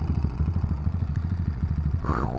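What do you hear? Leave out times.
Honda Grom's big-bore single-cylinder engine running steadily under load at cruising speed, its exhaust pulsing evenly, with a mechanical chatter that the rider puts down to the four-valve head since the valves check good.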